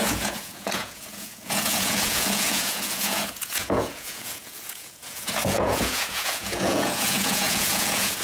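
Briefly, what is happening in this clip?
Toilet paper rustling and tearing as it is handled, the cardboard roll core torn apart, and paper drawn up through the hole of a wooden dispenser box. Irregular bursts of rustling and scraping, with a few sharp knocks of wood.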